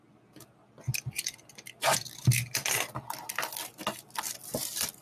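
Clear plastic shrink wrap being torn and crinkled off a cardboard trading-card blaster box, a run of crackles and rustles with a few knocks starting about a second in.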